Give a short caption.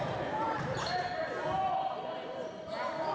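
Basketball game in a gym: a ball bouncing on the hardwood court and sharp knocks of play, under many overlapping voices of players and spectators calling out, all echoing in the large hall.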